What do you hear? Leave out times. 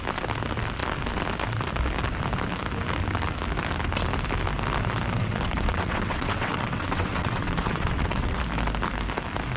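Steady rain falling, dense with the small taps of individual drops, over a low rumble that comes and goes.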